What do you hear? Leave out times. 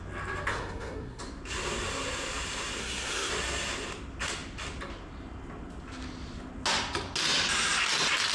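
Cordless drill working against a steel table frame in several bursts.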